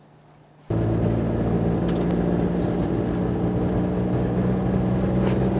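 Car cabin noise while driving: a steady engine hum with road and tyre noise, starting abruptly about a second in, with a couple of faint ticks.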